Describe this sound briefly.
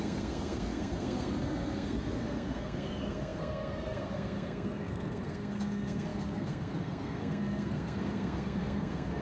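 Budd R32 subway train running into the station: a loud, steady rumble of steel wheels on rail.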